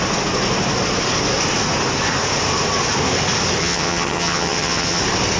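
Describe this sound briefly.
Mine-train roller coaster running on its track, heard from aboard: a loud, steady rumble and clatter of the wheels on the rails.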